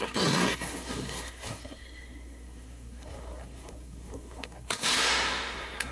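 A single gunshot about four and a half seconds in, dispatching a raccoon held in a dog-proof trap, followed by a brief echo trailing off.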